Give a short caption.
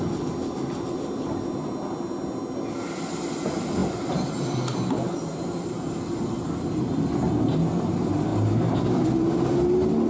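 Keifuku Randen tram standing at a platform.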